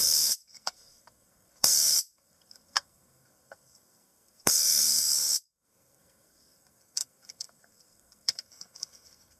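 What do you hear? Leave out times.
CW-1 stun gun arcing across its electrodes in four loud bursts.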